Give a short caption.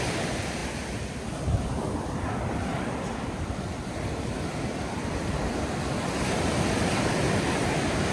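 Ocean surf breaking and washing up a sandy beach, swelling and fading with each wave. Now and then, gusts of wind rumble on the microphone.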